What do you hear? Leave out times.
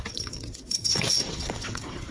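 Light clicks, taps and rustles as planner stickers and paper are handled on a desk.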